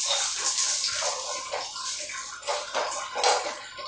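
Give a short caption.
Oiled paratha frying on a hot nonstick tawa, giving a steady sizzle. Over it, a slotted spatula presses and scrapes against the bread and pan several times at irregular intervals.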